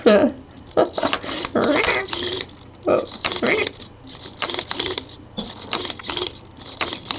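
Hobby servo whirring in short bursts as it drives a laser-cut wooden beak open and shut, with the beak pieces clicking and clacking, about twice a second.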